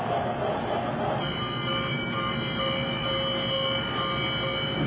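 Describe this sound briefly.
Model railway train running on its track: a steady rolling rattle of wheels and motor.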